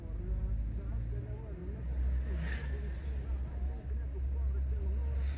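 Steady low rumble of a car driving, heard from inside the moving car, with a voice talking over it and a brief hiss about two and a half seconds in.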